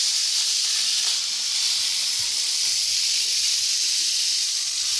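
Several rattlesnakes rattling together: a steady, high, dry buzz. This is the warning rattle of disturbed snakes.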